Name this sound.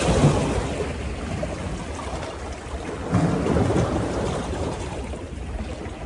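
waves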